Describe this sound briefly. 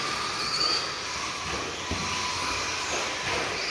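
RC stadium trucks racing on a dirt track: short high-pitched motor whines that rise and fall as the trucks speed up and slow down, several overlapping, over a steady hiss.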